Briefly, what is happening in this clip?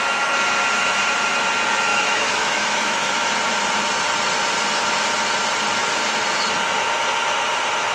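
Metal lathe running steadily while turning metal, a continuous whir with several steady gear whines.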